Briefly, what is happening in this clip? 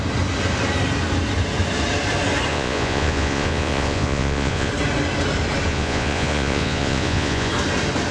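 CN double-stack intermodal container freight train rolling past at track speed: a loud, steady rumble and rattle of the well cars' wheels on the rails, with faint high wheel squeal running through it.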